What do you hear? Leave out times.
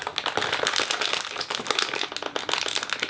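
Clear plastic wrapper around a pack of crepe paper crinkling as it is squeezed, turned and pulled open by hand.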